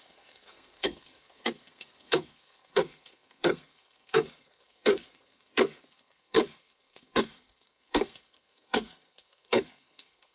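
Axe chopping into a wooden log: about thirteen steady, sharp blows, a little more than one a second, starting about half a second in.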